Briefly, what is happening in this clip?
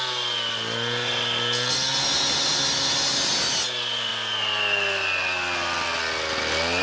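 Two-stroke petrol cut-off saw with a 300 mm blade and water feed cutting a curve in a hard limestone paving slab. The engine's revs drop and recover again and again as the blade bites into the stone.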